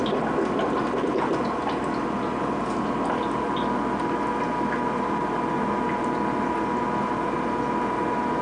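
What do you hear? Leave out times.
Small 5-watt DC water pump circulating ice water from a bucket through tubing and a radiator: water trickling and gurgling, with a steady hum.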